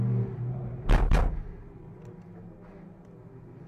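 The driver's door of a Mercedes-AMG GT4 race car slammed shut about a second in, a loud double thud over a steady low hum.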